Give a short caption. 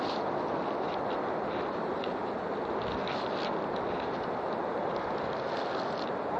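Walking through dense forest undergrowth: rustling leaves and crunching leaf litter underfoot.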